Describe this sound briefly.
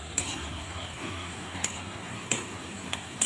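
Sago pakodis sizzling as they deep-fry in hot oil in a metal kadai. A wire skimmer clinks and scrapes against the pan now and then as the pakodis are turned and gathered.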